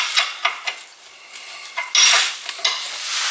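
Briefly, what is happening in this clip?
Hand tools clinking and scraping against the front brake caliper and its bolts.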